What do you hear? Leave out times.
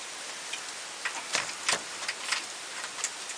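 Irregular light clicks and taps in short clusters, from metal rifle parts being handled on a wooden workbench while the barrel is taken off a Krico .22 rifle.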